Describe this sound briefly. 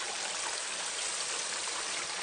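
Steady rush of water running through a recirculating sluice box fed from its tote, washing pay dirt as it is scooped onto the sluice's mesh classifier screen.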